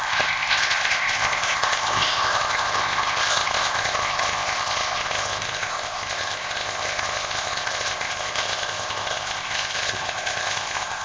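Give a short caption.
Electric rotary-vane vacuum pump running steadily as it holds the bottle under vacuum, mixed with the buzz of a flyback-transformer high-voltage supply driving a glow discharge.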